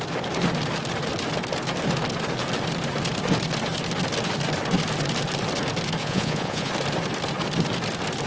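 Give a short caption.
Rain falling steadily on a car's roof and windscreen, heard from inside the cabin.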